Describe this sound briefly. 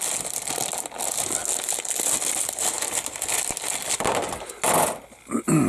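Clear plastic bag crinkling and rustling as hands handle it and open it to get at the grey plastic model-kit sprues inside.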